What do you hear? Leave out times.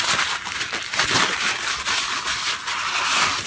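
Blue shop towel crinkling and rustling as it is crumpled and rubbed in the hands to wipe out a carburetor float bowl: a steady run of fine crackles.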